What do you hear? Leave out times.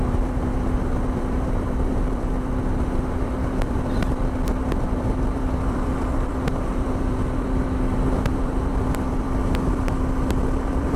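Motorcycle engine running steadily at cruising speed on the open highway, one even engine note held without change, over a heavy rush of wind and road noise.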